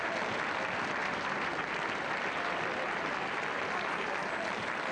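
Audience applauding steadily, a dense even clapping from a full house.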